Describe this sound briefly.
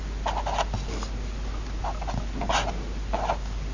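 Artline 210 fineliner pen writing on lined paper: short, irregular scratches of the felt tip as each symbol is drawn, over a steady low hum.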